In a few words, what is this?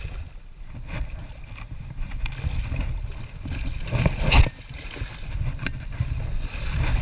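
water splashing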